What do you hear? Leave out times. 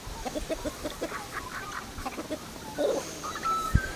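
Chickens clucking: runs of short, quick clucks.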